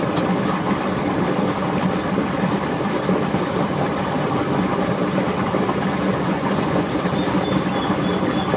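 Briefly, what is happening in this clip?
A motor running steadily at one even speed, a constant hum with no change in pitch or level.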